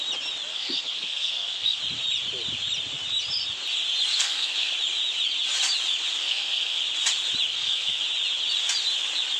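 Hundreds of day-old chicks peeping all at once in a dense, continuous high-pitched chorus. A few light clicks sound through it in the second half.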